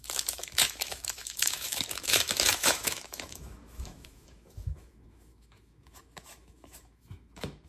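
A hockey card pack's wrapper being torn open and crinkled for about three seconds, then softer light clicks and flicks as the cards are slid out and handled.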